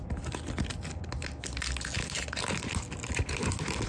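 Plastic wrapper of a trading card pack crinkling and tearing as it is ripped open and the cards are handled, in irregular crackles with a louder burst about midway.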